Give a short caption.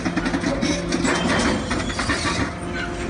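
Hydraulic scrap metal shear at work, with an excavator loading it: a steady machine hum runs throughout, and scrap steel clanks and crashes at irregular intervals as it is loaded and cut.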